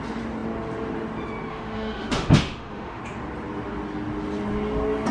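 Knocks from things being handled and set down on a table, with a sharp one at the start and the loudest about two seconds in, over a steady background hum.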